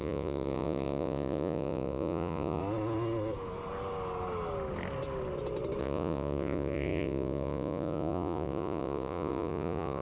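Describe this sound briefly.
Honda ATC250R three-wheeler's two-stroke single-cylinder engine racing on a motocross track, revving up and down over and over as the rider accelerates, shifts and backs off for corners and jumps.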